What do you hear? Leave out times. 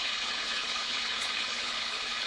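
Steady rushing static from the loudspeaker of a 1940s Forestry Service valve receiver as its dial is tuned across an empty band: the set is alive and trying to receive, but no station is on. A faint steady hum sits under the hiss, with a few faint clicks.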